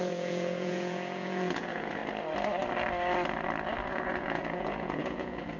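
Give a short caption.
Ford Fiesta R5 rally cars' turbocharged four-cylinder engines accelerating hard through the gears: the pitch climbs and drops sharply again and again at each upshift as the cars come through corners and pass close by.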